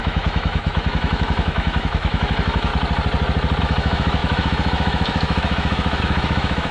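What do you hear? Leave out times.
Small motorcycle engine starting abruptly and idling with a fast, even beat.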